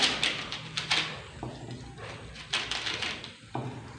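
Plastic seasoning sachet crinkling as seasoning is shaken out of it, a few short scattered rustles and clicks.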